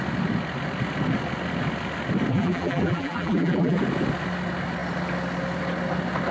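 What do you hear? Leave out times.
Diesel engines of a hydraulic excavator and an idling truck running steadily.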